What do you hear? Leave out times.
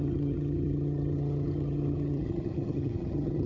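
Sport quad's single-cylinder four-stroke engine running under way.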